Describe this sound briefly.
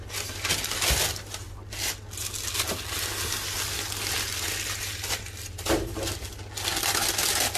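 Tissue paper rustling and crinkling as rubber rain boots are handled and pulled out of their box, with irregular knocks and taps, over a steady low hum.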